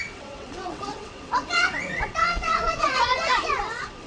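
Young children's high voices chattering and calling out, with several overlapping in the second half.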